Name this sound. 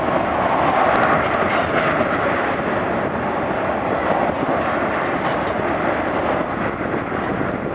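freight train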